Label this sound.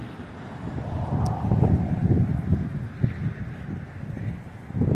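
wind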